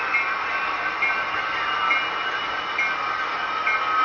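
Model railroad layout running sound: a steady mechanical hum with several held tones, and a short change in the tones repeating a little more often than once a second.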